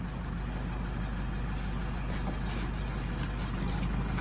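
Vehicle engine idling steadily, a low even hum.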